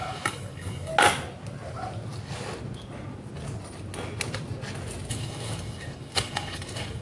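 Hands handling a potted succulent in a plastic pot: one sharp click about a second in, then a few lighter clicks and faint rustling of the stems.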